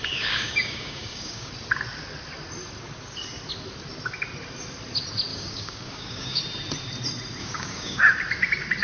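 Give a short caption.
Wild songbirds chirping and singing in many short, overlapping phrases, over the faint steady rush of a mountain river.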